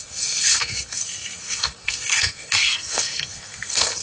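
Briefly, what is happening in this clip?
Irregular drips, small splashes and clicks at the surface of a duckweed-covered swamp pool as a fish takes the bait.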